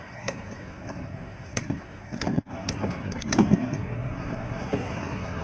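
Knocks and rattles from a sailing sea kayak and its gear as it is wheeled along on a cart, over a steady rushing noise. A low hum comes in near the end.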